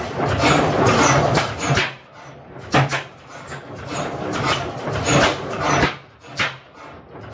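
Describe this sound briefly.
Twin-cylinder slide-valve gas engine with flame ignition running loud, firing in runs of sharp exhaust beats broken by three short lulls, the way a hit-and-miss engine skips charges and coasts.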